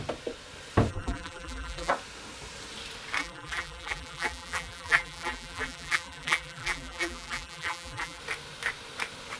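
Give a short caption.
Two sharp knocks.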